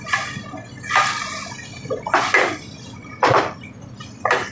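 Spoon stirring jaggery into tamarind juice in a kadai: about six short, irregular scrapes and knocks of the spoon against the pan, with a little liquid moving.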